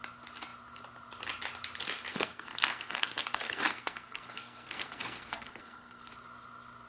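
Small clear plastic bag crinkling as hands handle it and work it open, in dense crackly rustles that peak in the middle and die away about five and a half seconds in.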